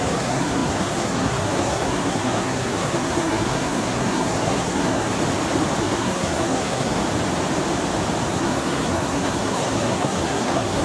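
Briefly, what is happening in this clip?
Steady rush of river water pouring over a low weir, an even unbroken noise.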